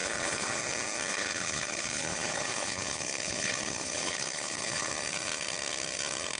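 MIG welder arc crackling steadily as a weld is run on a replacement truck frame rail section.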